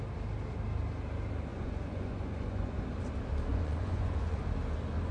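Scania N250UD double-decker bus's diesel engine heard from inside the passenger saloon: a steady low drone as the bus moves slowly along, growing a little louder about three and a half seconds in.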